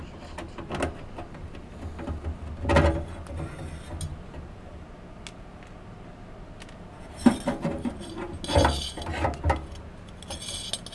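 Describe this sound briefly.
Screws being taken out of a steel instrument cabinet and a small metal plate lifted off: scattered clicks, scrapes and knocks.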